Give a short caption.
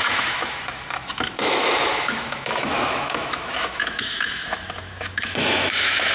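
Repeated sharp clicks and taps with short scraping between them: a screwdriver prying at the plastic tabs and cover of a 2008 BMW 3 Series (E90) side mirror to pop the cover off.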